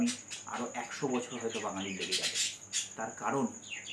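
A man talking, with a thin steady high-pitched tone running underneath.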